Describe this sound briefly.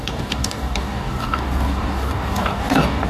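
Hand tools and fittings in a car's engine bay.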